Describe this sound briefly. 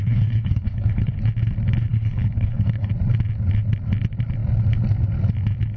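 A motor vehicle's engine running steadily: a constant low drone with rumble beneath it, holding the same pitch with no revving.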